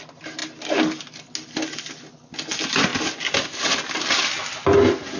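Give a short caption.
Metal collector tins being handled and set down on a wooden desk, with plastic shrink wrap crinkling. The sound is a run of irregular clinks, knocks and rustles.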